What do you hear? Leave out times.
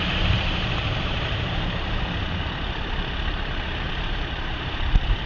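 1999 Ford F550 Super Duty's 7.3L V8 turbo diesel running as the truck drives around.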